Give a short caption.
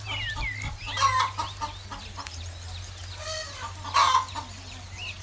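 Chickens clucking.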